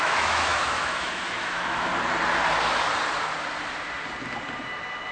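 Cars passing close by on the road, a swell of tyre and engine noise that peaks twice and then eases. Near the end the level crossing's warning bell starts ringing with a steady tone as the crossing closes for a train.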